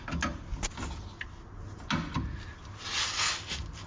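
Metal hand tools clinking and knocking against the rear suspension of a Volkswagen Type 2 pickup: a few sharp knocks, the loudest about two seconds in, then a short scraping hiss just after three seconds.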